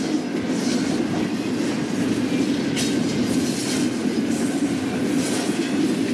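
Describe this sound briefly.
Freight train cars rolling past at steady speed, with continuous rumble and clickety-clack of steel wheels over the rail joints. Occasional faint, high wheel squeal.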